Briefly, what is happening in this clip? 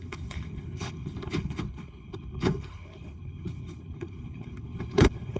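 Scattered light clicks and knocks.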